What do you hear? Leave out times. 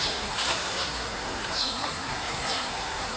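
Outdoor city ambience.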